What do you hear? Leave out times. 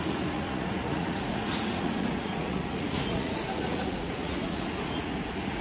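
Automatic gift-box film wrapping and shrink packing line running: a steady machine hum with boxes rolling along the roller conveyor and a few sharp clicks.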